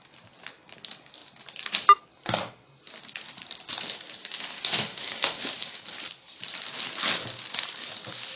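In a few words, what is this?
plastic bag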